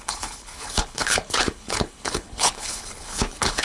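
A deck of tarot cards being shuffled by hand: a run of irregular card snaps and slaps, with sharper clicks about a second in and again near the end.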